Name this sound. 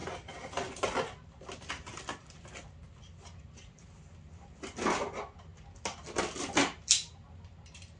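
box cutter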